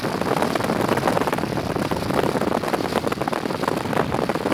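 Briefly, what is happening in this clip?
Steady road and wind noise of a car driving.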